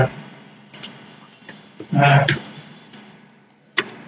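A few sharp, isolated clicks of a computer mouse and keyboard, spaced roughly a second apart, as text is placed and typed.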